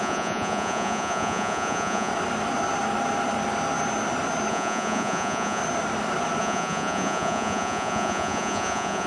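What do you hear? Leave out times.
Xingyi 800-4E remote-controlled polishing machine running steadily: a constant loud motor drone with a few held tones over dense grinding noise, unchanged throughout.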